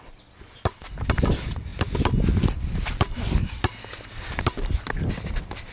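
Basketball dribbled on an asphalt court: a string of sharp, unevenly spaced bounces, about ten in all. A low rumble runs under them in the first half.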